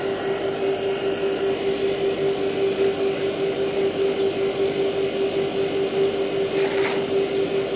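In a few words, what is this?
hum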